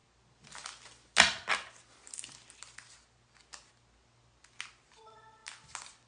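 Sharp clicks and snaps of tarot cards being handled on a table, irregular, the loudest about a second in. A short pitched hum comes about four and a half seconds in.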